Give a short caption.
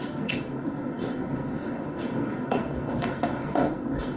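A few small, sharp clicks and taps over faint room noise, from a small plastic food-colouring squeeze bottle being squeezed over a glass of water and set down on the table.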